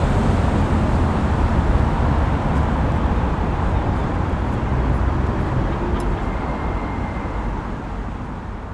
As droplets of rain began falling from the sky, I was across the street watching as people (tourists or locals) were enjoying a cold beverage outdoors at a local pub. This time was different, the servers were extra careful nearing customers, the distance between people seemed irregular, and there were moments of nervousness when people stepped too close to one another. Yet, in spirit, it seemed like everyone was trying to return to a normal routine. It was also my first time hearing the Albert Memorial Clock bells ring, right at the moment when the rain intensified.
County Antrim, Northern Ireland, United Kingdom, 4 July 2020